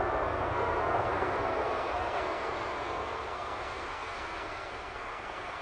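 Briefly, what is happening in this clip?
Jet noise from a Boeing 747-400's four engines.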